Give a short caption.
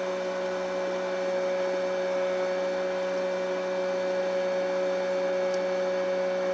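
FLUX F457 universal electric motor driving an F427 sanitary drum pump.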